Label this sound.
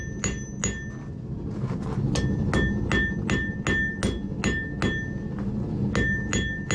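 anvil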